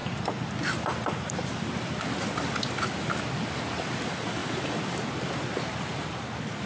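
Steady noise of wind and surf on a beach. Over it comes a quick run of sharp clicks and taps in the first few seconds, loudest about a second in.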